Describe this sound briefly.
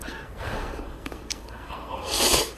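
A person slurping instant kimchi ramen noodles off chopsticks, with soft chewing and small mouth clicks.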